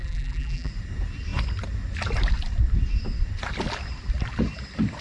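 River water splashing and sloshing around a landing net being worked in the water beside a small boat, in a series of short irregular splashes over a steady low rumble.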